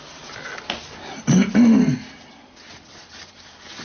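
A person clearing their throat once, about one and a half seconds in.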